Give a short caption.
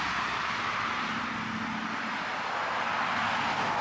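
Road traffic: cars passing on the street, their tyre noise swelling and fading a few times.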